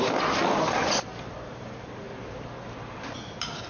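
Busy restaurant-kitchen clatter of dishes and utensils for about a second, cutting off abruptly to a low steady hum with a single light clink near the end.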